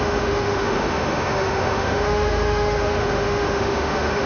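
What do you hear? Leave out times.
Mercedes CLK230 Kompressor's engine idling, a steady hum with a low rumble and a faint held tone, heard from inside the car.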